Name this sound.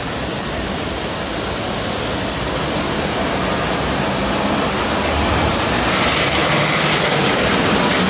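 traffic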